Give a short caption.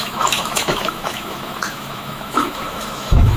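Close-miked eating sounds of two people eating rice and curry by hand: chewing, lip smacks and wet mouth clicks at an irregular pace, with a few louder smacks standing out.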